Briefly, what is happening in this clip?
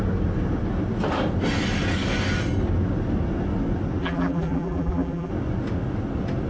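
Train running, heard from inside the driver's cab: a steady low rumble of wheels on rail, broken several times by short hissing bursts.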